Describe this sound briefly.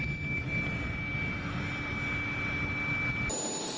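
Small electric air pump inflating a packraft, running with a steady high whine over a rushing hiss.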